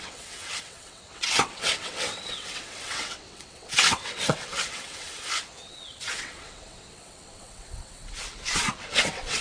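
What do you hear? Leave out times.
Irregular sharp knocks and taps of hand work, some close together.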